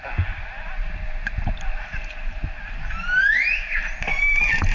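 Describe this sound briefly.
Killer whales calling, recorded underwater.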